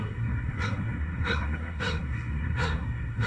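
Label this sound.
animal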